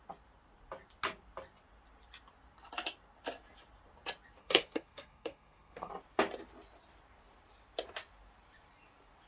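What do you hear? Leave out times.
Irregular clicks and knocks of kitchen items being handled, about a dozen sharp ones scattered through with quieter handling in between.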